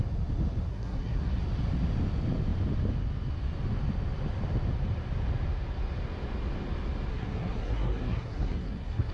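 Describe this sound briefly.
Steady rumble of wind buffeting the microphone of a car-mounted camera, mixed with the road noise of the moving car.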